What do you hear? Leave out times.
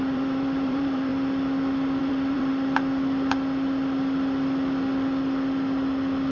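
A seven-bladed 12 V cooling fan is switched on after a couple of clicks.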